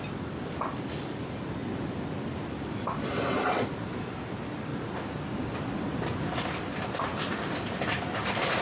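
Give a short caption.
Night insects trilling steadily at a high pitch, with a few short, sharp clicks and knocks scattered over it.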